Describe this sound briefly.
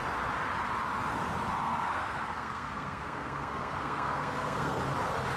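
Boeing 757's twin jet engines running at power as the airliner goes around and climbs away low overhead, a steady rush with a low rumble.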